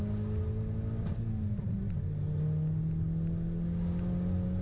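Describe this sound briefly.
Turbocharged car engine heard from inside the cabin under hard acceleration on a hill-climb run: its pitch climbs steadily through each gear and drops sharply at each upshift, several times over.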